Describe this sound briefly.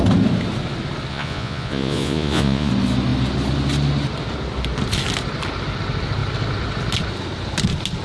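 Steady city street traffic.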